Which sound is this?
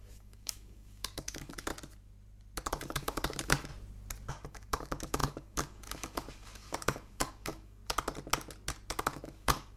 Macbook Keyboard
Macbook Pro Keyboard
computer, keys